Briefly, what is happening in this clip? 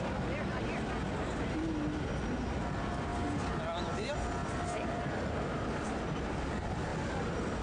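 Busy city street ambience: a steady din of many people's voices mixed with traffic noise.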